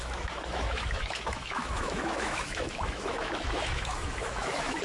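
Double-bladed kayak paddles dipping and pulling through calm sea water, with many small drips and splashes from the blades.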